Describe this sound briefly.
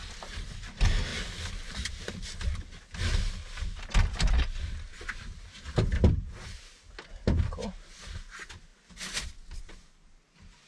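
A camper van's pull-out bed being extended and set up: irregular knocks, thumps and sliding scrapes.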